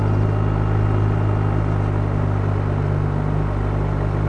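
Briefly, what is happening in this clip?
A 2021 BMW R1250RT's boxer-twin engine running steadily as the motorcycle cruises along, an even engine hum with no change in revs.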